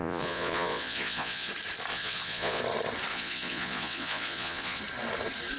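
A steady rushing, splashing noise of running water with many small clicks in it, cutting off suddenly at the end.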